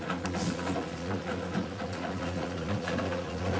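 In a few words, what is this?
washing machine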